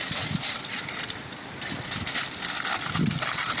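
Aluminium kitchen foil crinkling in irregular small crackles as a sheet is handled and folded around cut potato pieces.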